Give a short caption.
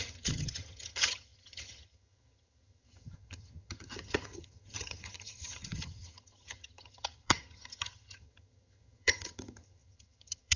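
Packaging being torn open and crinkled by hand while unboxing.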